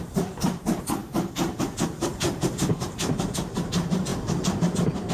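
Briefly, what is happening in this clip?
Narrow-gauge steam locomotive 99 1786-5 pulling a train past.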